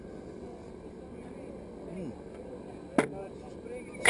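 A steady low outdoor rumble with a faint voice, and one sharp knock about three seconds in: a stemmed glass set down on a wooden picnic table.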